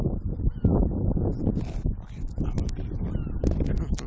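Wind buffeting the microphone in an irregular low rumble, with scattered clicks and knocks of the camera being handled and set in place.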